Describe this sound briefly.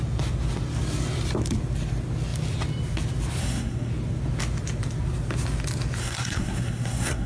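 A vinyl record's paper inner sleeve and cardboard album jacket being handled: scattered rustles, slides and a few sharp taps over a low steady hum.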